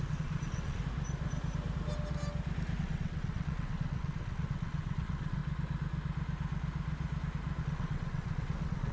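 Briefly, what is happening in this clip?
Motorcycle engine running with a steady low note, heard from the rider's seat with wind and road noise, as the bike pulls away and cruises.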